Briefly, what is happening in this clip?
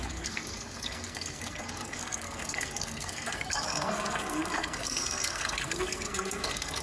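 Water trickling and dripping in a narrow stone garden channel, a steady run with scattered small drips.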